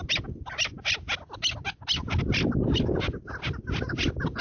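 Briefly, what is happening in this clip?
Chukar partridges calling: a rapid, continuous run of short, repeated clucking chuk notes.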